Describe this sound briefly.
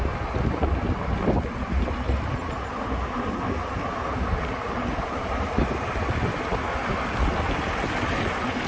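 Wind rushing and buffeting the microphone through the open window of a moving taxi, over steady road and engine noise.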